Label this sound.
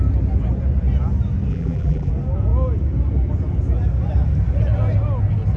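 car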